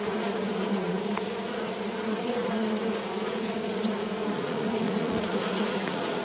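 Steady hum of a honeybee colony heard from inside a top bar hive, many bees buzzing at once.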